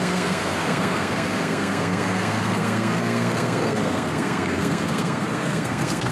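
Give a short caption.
The four-cylinder diesel engine of a 1991 UD 1200 truck running while under way, heard from inside the cab, with tyre and road noise on wet pavement.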